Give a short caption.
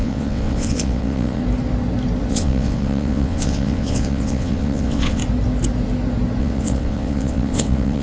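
Small clicks and light taps of metal tweezers and fingertips working an iPhone XR logic board into its housing, over a steady low hum.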